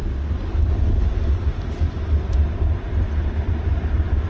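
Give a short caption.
Heavy wind rumble on an action camera's microphone while riding a bicycle, mixed with tyre and road noise.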